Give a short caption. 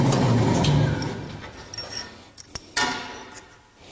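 Vertical bandsaw cutting small tabs from steel strap: a loud steady whine while the blade is in the metal, easing to a lighter running hum between cuts.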